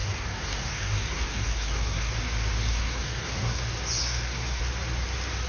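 Steady low hum and faint hiss of a recording microphone's background noise, with a thin high tone and a few faint, brief clicks.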